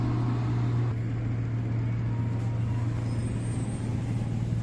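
Heavy vehicle engine running steadily with a low, even hum; the sound drops slightly in level about a second in.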